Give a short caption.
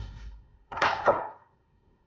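Baking paper rustling and crinkling under hands on a wooden table, with scattered knocks and thumps.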